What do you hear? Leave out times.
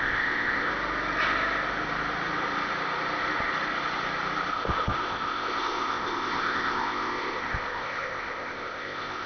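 Go-kart engines running through a race, their pitch rising and falling as the karts speed up and slow down.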